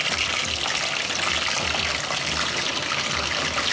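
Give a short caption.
Chicken wings deep-frying in hot canola oil: a steady crackling sizzle that grows louder as more wings go into the oil.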